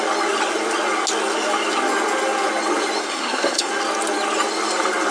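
Steady hiss of background room noise, broken by two short sharp clicks about two and a half seconds apart.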